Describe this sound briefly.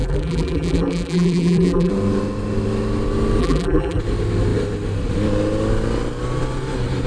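Kawasaki inline-four motorcycle engine under way, its note climbing as it accelerates and dropping back at each gear change, again and again, over steady wind and road noise.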